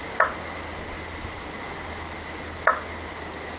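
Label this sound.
knocking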